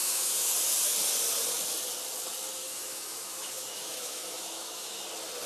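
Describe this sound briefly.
Miele Triflex HX1 cordless stick vacuum running on low-pile carpet: a steady hissing motor whine that swells and eases as the floor head is pushed about.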